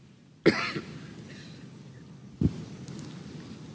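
A man coughing twice into his hand, about a second apart at the start and again past the middle, each cough trailing off in the reverberation of a large hall.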